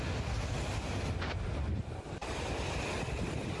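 Steady wind buffeting the microphone, with a heavy low rumble underneath.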